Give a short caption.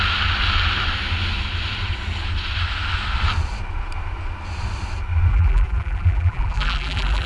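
Airflow buffeting a GoPro's microphone in paraglider flight.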